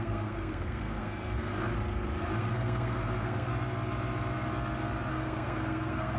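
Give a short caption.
Two outboard motors driving a small speedboat at speed.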